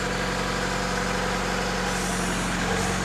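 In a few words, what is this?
diesel engine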